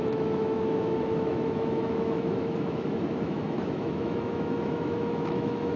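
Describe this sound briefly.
Airbus A320 cabin noise heard from a window seat over the wing: a steady roar of engines and rushing air, with a steady hum and a fainter higher tone running through it.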